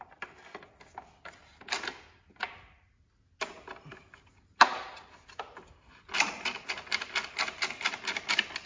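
Quarter-inch hand ratchet clicking as screws are snugged down gently, with a single sharp knock about five seconds in and a quick run of ratchet clicks near the end.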